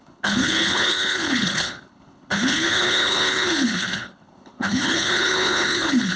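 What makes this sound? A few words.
coffee grinder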